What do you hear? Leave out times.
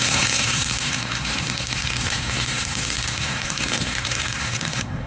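Stick welding with a Campbell Hausfeld 115-volt arc welder on its high setting, burning a 5/64 rod into steel: the arc's steady crackle and sizzle. It breaks off briefly a few times as the arc stops and is struck again.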